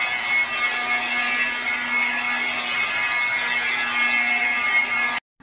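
Steady electric buzz of a motorised floor mop running as it is pushed over tile, cutting off abruptly near the end.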